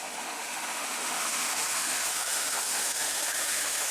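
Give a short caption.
Water from a garden hose jetting into an empty plastic wheelie bin.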